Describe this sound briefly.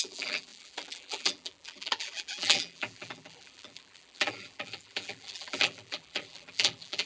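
Metal clinks, knocks and scrapes of a new front lower control arm being handled into place against the subframe.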